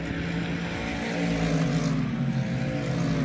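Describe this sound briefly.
Race car engines at full throttle as cars pass one after another, each climbing in pitch through a gear and dropping back at the upshift, over and over.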